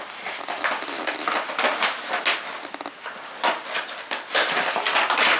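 Tissue paper rustling and crinkling as hands unfold it inside a cardboard box, in quick, uneven crackles.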